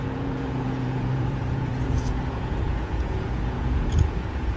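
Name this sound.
pen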